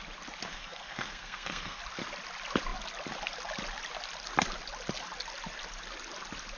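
Shallow mountain brook running over rocks, a steady rushing trickle, with a hiker's footsteps crunching and scuffing on rock and gravel; two footfalls land harder about two and a half and four and a half seconds in.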